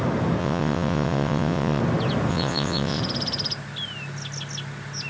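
Steady road noise inside a moving pickup truck's cab, giving way a little past halfway to small birds chirping, with a fast trill and short down-slurred calls, over a steady low hum.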